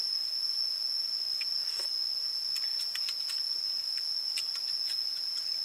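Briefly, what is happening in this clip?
Insects keeping up a continuous high-pitched trill at one steady pitch, with a few faint scattered clicks.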